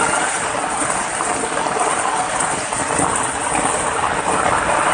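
Steady rush of running water flowing over rocks, an even hiss with no clear pitch.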